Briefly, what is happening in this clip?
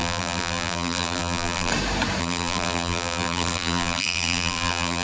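Badminton racket hitting a shuttlecock.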